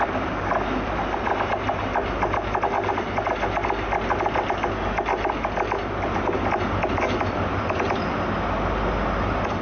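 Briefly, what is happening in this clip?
An HST diesel power car draws its train slowly round a curve into the station, wheels clicking over rail joints under a low engine hum.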